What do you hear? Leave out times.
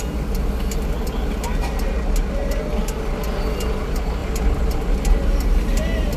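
Steady low rumble of a vehicle's engine and road noise while driving slowly along a road, with voices calling out in drawn-out tones a few times.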